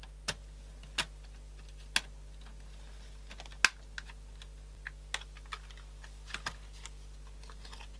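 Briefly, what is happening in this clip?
Scattered small plastic clicks and taps as the casing and end plate of a Sanyo M-G95 cassette Walkman are fitted back together.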